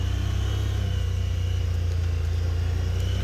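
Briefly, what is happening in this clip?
Vehicle engine running as it drives slowly over a snowy dirt track, heard from inside the cab: a steady low drone whose pitch rises and falls a little with the throttle.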